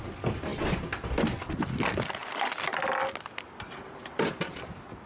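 Irregular knocks and clatter on wood, a string of sharp hits at uneven spacing, with a short squeak about two and a half seconds in. It cuts off suddenly just before the end.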